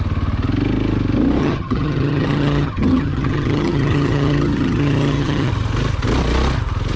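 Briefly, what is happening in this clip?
KTM enduro dirt bike engine running at low to middling revs, the throttle rising and falling as the bike climbs a rough, rocky trail. Occasional knocks and clatter come from the bike going over rocks.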